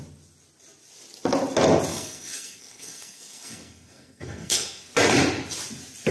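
A thin decorative wall panel is laid down and shifted on a wooden work surface, and tools are moved on the bench. Several knocks and scraping rubs come in three clusters, the loudest about two seconds in.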